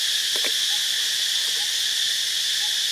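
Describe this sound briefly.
Steady, high-pitched drone of an insect chorus, with a few faint short sounds now and then.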